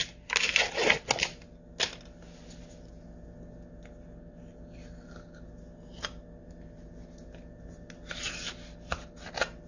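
Scrapes, rustles and clicks of cream cheese being unwrapped from its foil package and scooped out with a metal spoon, in short bursts near the start and again near the end, with a quiet stretch between.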